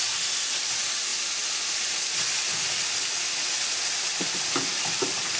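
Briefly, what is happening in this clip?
Luderick (black bream) fillets sizzling steadily as they fry, marinated side down, in a preheated non-stick frying pan.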